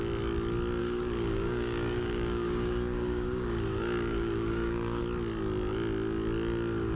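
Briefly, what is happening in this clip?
Shineray Phoenix 49 cc scooter engine running steadily while riding, heard from the rider's seat.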